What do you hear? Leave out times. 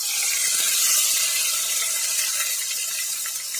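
Wet ground onion paste and cumin sizzling in hot mustard oil in a kadai, stirred with a wooden spatula.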